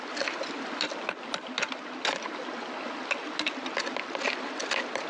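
Gravel and small stones clicking irregularly into a plastic gold pan as the load of water and material from a Keene hand-pump suction dredge drains out. A steady rush of flowing water runs underneath.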